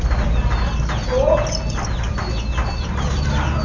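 Birds chirping over and over in short, falling chirps, with one louder short rising call about one and a half seconds in, over a steady low hum.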